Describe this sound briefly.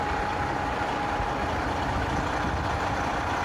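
Detroit Diesel Series 60 12.7-litre engine of a Kenworth W900L semi truck running at low speed as the truck creeps forward, with a steady whine above the engine note. It grows slightly louder as the truck comes closer.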